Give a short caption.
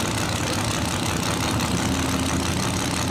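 Two drag-racing pickup trucks running at the starting line.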